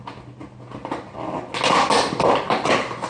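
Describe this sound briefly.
Cardboard and plastic packaging of an advent calendar being torn open and unwrapped: a quiet start.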